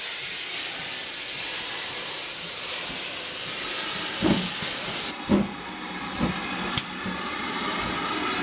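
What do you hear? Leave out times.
GWR steam locomotives.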